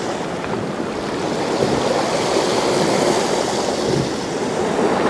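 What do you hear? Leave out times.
Small waves washing onto a pebble shingle beach.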